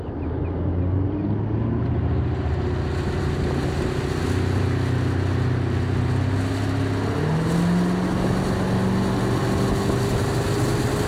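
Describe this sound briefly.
Tow boat's engine pulling away hard.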